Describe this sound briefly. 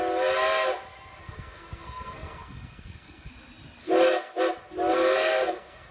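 Steam whistle of Strasburg Rail Road No. 90, a 2-10-0 Decapod steam locomotive, sounding several notes at once: one long blast.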